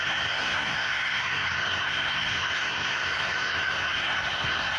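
HO-scale model freight train running on the layout: a steady rolling hiss of metal wheels on the rails, with a constant high whine from the locomotive motors and gearing.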